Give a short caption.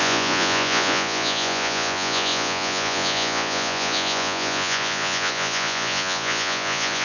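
Textile mill machinery running: a dense, steady clatter with a regular beat.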